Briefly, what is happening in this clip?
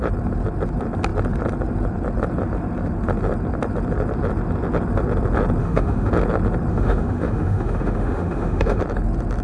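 Car driving, heard from inside the cabin: a steady rumble of tyres and engine with scattered knocks and rattles.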